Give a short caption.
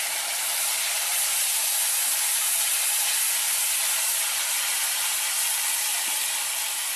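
Hot oil sizzling steadily in a kadai as food fries, an even hiss.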